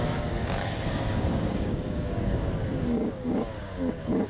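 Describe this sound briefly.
Yamaha YZ125 two-stroke dirt bike engine being ridden hard. The rider blips the throttle on and off in short bursts.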